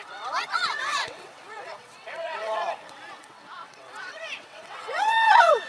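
Spectators shouting and calling out from the sideline, several separate calls with the loudest near the end.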